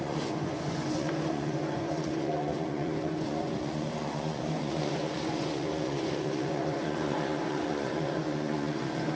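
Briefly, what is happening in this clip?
Motor of a small open tourist boat running steadily at cruising speed, with water rushing along the hull and a few louder splashes.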